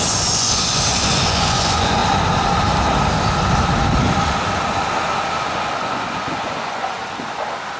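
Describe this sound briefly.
Hokuriku Shinkansen high-speed train passing on an elevated line.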